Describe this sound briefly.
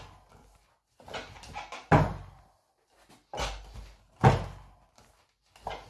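Knocks and thumps of hand strikes on a wooden training dummy: hands slapping and pressing its wooden arms and fists landing on its padded body, with a brief ring after each hit.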